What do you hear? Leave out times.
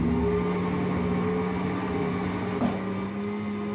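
Countertop blender's motor running, beating a thick chocolate cake batter; its hum rises slightly in pitch as it goes.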